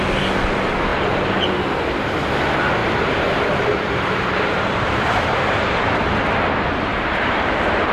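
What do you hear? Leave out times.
Twin turbofan engines of an Airbus A330 MRTT (RAAF KC-30A) tanker, General Electric CF6-80E1 engines, running during the final approach, touchdown and rollout. The noise is loud and steady throughout.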